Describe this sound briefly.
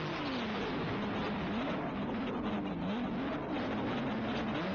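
Snowmobile engine running hard under an onboard camera.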